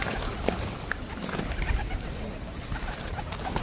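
A flock of feral pigeons being hand-fed: cooing and wing flaps, with scattered short clicks and flutters.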